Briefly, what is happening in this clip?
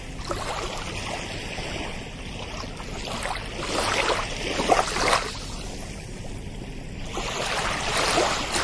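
Ocean waves washing onto a beach.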